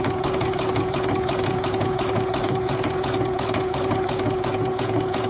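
Domestic sewing machine stitching free-motion embroidery at a steady speed: an even motor hum under a rapid, regular clicking of the needle strokes.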